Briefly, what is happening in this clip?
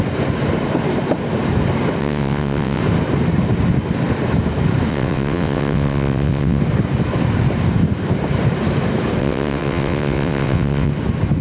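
Moving train hauled by the DSB MY 1101 NOHAB diesel-electric locomotive, heard from a coach window: steady rumble of the wheels on the track.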